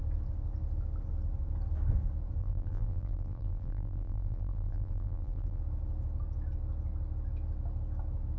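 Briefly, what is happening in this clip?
Steady noise inside a KiHa 48 diesel railcar.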